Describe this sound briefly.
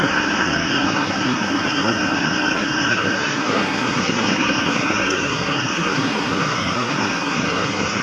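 Running noise heard from inside a moving MRT-3 light-rail car: a steady rumble of wheels and motors.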